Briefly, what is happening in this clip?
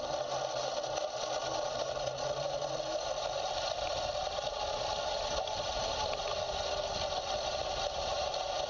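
Electric off-road skateboard's motor and chain drive running.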